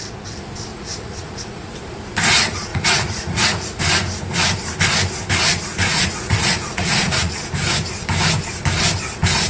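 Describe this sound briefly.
Fine-grit sandpaper on a curved homemade sharpening block scraping back and forth along a tracker knife's steel edge, guided by a sharpening jig to grind a convex edge.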